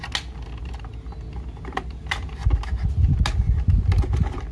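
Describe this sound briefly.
Clicks and taps of hard plastic and metal as AA batteries are pressed into a toy cow's battery compartment and the cover is fitted, with low rubbing and knocking from handling the toy.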